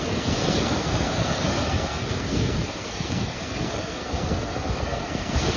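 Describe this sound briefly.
Surf breaking and washing up the sand, with wind rumbling on the microphone.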